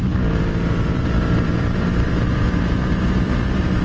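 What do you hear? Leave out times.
Yamaha XSR700's 689 cc parallel-twin engine pulling hard at speed under heavy wind noise.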